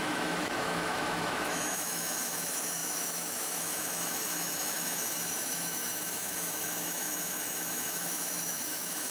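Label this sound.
laser welder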